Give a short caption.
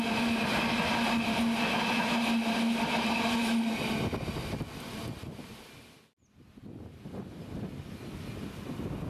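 Diesel freight locomotive running past under power.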